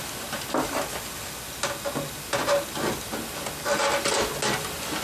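Handling noise as an ASUS Crosshair IV Formula motherboard is lifted out of a PC case: faint scattered clicks, taps and rubbing of the board against the case, with a louder run of knocks about three and a half seconds in.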